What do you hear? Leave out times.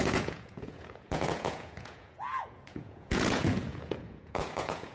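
A consumer fireworks cake (repeater box) firing its shots one after another.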